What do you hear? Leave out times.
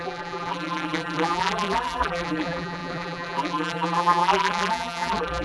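Racing engine running hard.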